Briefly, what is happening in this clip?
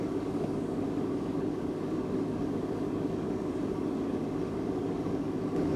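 Car engine idling steadily.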